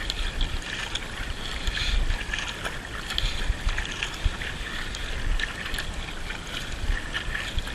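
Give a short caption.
Kayak paddle strokes on calm, smooth water: the blade dipping in and splashing, with water dripping and trickling off it between strokes.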